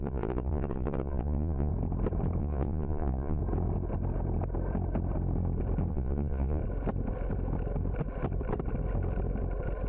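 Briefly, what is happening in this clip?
Wind buffeting the microphone of a camera on a moving bicycle: a loud, steady low rumble, with frequent small rattles and knocks as the bike rolls over the path.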